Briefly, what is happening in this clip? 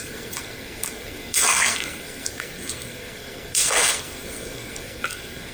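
Small water balloons popped one after another with a pin.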